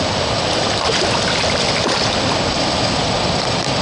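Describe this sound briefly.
Hooked carp splashing and swirling at the surface during the fight.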